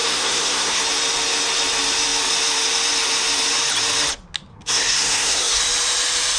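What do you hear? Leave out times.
Handheld electric drill with an extra-long drill bit boring through a mast beam and its supporting block.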